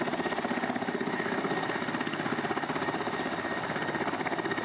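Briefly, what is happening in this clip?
Mi-172 helicopter with its twin Klimov TV3-117 turboshaft engines running and rotors turning on the ground: a fast, steady beat of the main rotor blades over a steady high turbine whine.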